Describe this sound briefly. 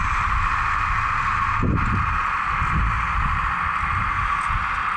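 Hydraulic RC model Kubota U17 mini excavator's pump whining steadily as the arm and bucket dig into soil, with irregular low thumps underneath.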